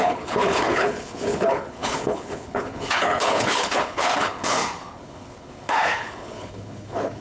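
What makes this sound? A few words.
die grinder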